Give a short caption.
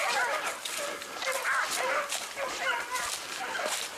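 A pack of dogs barking together in the woods, many voices overlapping.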